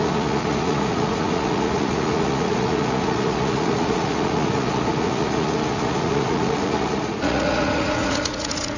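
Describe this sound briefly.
John Deere 9600 combine running while its unloading auger pours shelled corn into a grain trailer: a steady engine and auger drone with grain rattling.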